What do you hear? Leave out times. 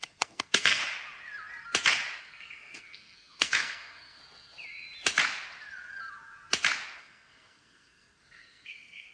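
Pistol shots on an outdoor shooting range.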